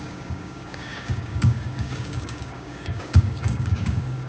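Computer keyboard being typed on: a few scattered key presses, the sharpest near the end, as a command is typed into a terminal.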